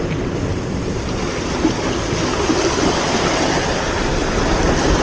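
Steady rush of ocean surf washing against the rocks of a jetty.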